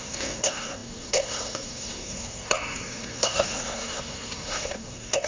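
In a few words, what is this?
stirring pan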